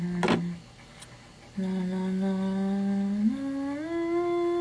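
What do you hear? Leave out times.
A woman humming long, held notes in three phrases split by short pauses.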